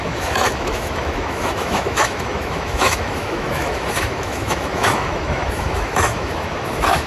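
Short crunching scrapes in snow from a small hand tool worked at the snow surface, about seven irregular strokes.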